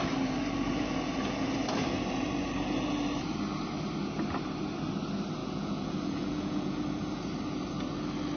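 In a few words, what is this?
backhoe loader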